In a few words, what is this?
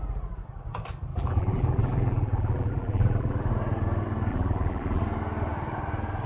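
motorcycle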